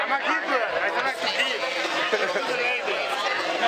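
Several people talking over one another, an indistinct chatter of voices with no clear words.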